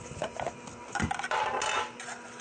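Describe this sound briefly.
A plastic Sea-Monkeys kit container and its blue lid being handled: a run of sharp clicks and knocks.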